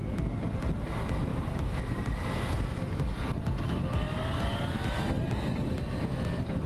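Motorcycle under way, its engine running beneath a heavy wind rumble on a helmet-mounted microphone. The engine note climbs a couple of times as the bike accelerates.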